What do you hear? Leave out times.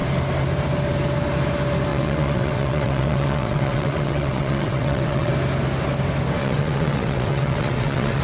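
AVR Puma 4.0 self-propelled potato harvester running steadily while lifting potatoes: its diesel engine drones at a constant pitch under the clatter of the lifting and sieving webs.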